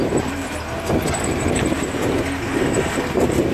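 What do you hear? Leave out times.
CJ 550 jeep's engine running steadily as it drives over a rough dirt track, with the body rattling and knocking over the bumps.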